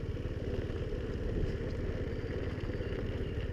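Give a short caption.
Honda scooter's small engine running while riding on a rough unsealed road, with scattered knocks and rattles.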